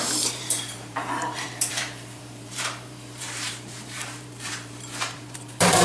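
Kitchen clatter: scattered light knocks and clinks of dishes and utensils over a steady low hum, then a loud clatter near the end as a glass baking dish is set down in a stainless steel sink.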